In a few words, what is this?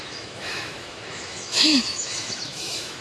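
forest ambience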